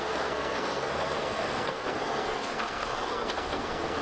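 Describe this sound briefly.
Tracked earthmoving machinery working: diesel engines running steadily, their low note shifting several times, along with the noise of steel crawler tracks.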